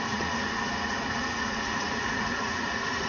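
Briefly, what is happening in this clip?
Worcester combi boiler running on a hot-water demand: water rushing through it with a steady hum.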